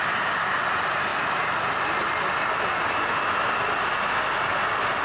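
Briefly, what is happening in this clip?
Eurocopter EC135 trauma helicopter running on the ground: a steady turbine whine and rotor rush, growing slowly louder.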